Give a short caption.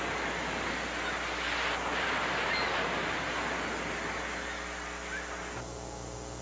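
Waterfront ambience.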